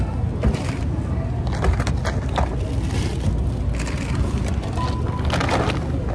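Groceries being bagged at a store checkout: plastic bags crinkling and items knocking down against a steady store hum, with a couple of short beeps in the second half.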